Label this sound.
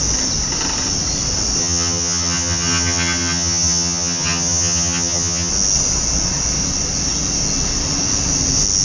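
insects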